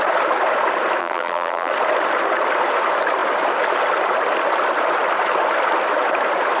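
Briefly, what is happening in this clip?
Shallow rocky stream running over small cascades between stones: a steady, even splashing of water with no breaks or changes.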